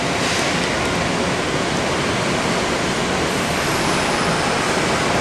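Steady rush of air-conditioning and ventilation inside a stationary Kintetsu 1230 series commuter car, with a faint steady hum underneath.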